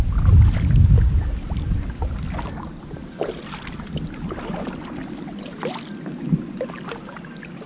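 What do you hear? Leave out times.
Kayak paddle dipping into calm water, with light splashes and drips from the blades at each stroke.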